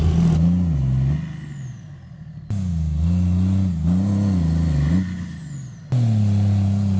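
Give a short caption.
Off-road tube-frame 4x4 buggy's engine revving hard under load as it climbs a steep slope. The revs rise and fall over and over in quick surges, and the sound cuts off abruptly several times.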